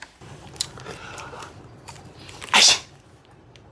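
A person sneezing once, loudly and sharply, near the end, after a few faint mouth clicks.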